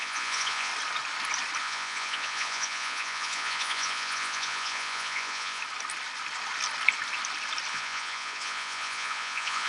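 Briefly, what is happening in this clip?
Shallow river water rushing steadily, with small splashes ticking through it.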